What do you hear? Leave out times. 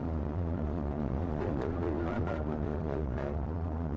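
Steady rush of road and wind noise with engine sound inside a police cruiser driving at over 100 mph.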